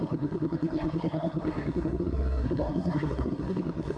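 Honda CB500X's 471 cc parallel-twin engine running at low revs with a steady, evenly pulsing beat as the motorcycle pulls away slowly.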